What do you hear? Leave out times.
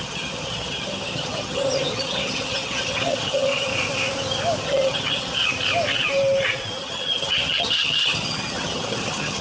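Frogs croaking from the reeds in bouts of fast, rapidly pulsed calls.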